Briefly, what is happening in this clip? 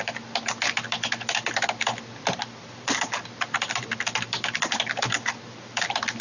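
Typing on a computer keyboard: quick runs of keystroke clicks, broken by short pauses.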